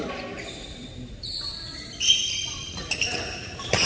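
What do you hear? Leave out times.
Badminton rally in a reverberant indoor hall: sharp racket hits on the shuttlecock and players' feet on the court, with players' voices calling.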